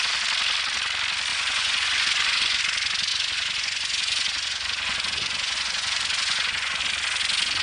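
Rocket engines of the Intora rocket helicopter firing in flight: a loud, steady rushing hiss with a fast rattling edge, swelling slightly about two seconds in.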